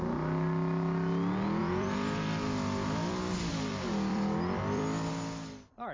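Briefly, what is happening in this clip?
Fox-body Ford Mustang doing a burnout. The engine idles under shouting voices.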